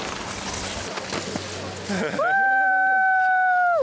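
Outdoor background noise with faint voices, then a person's voice holding one long, high, steady note for about a second and a half near the end.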